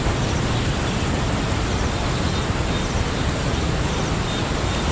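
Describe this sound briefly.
Steady outdoor ambience: an even rushing noise, strongest in the low end, with faint short high chirps now and then.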